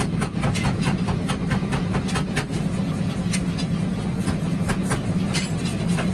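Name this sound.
hammer on anvil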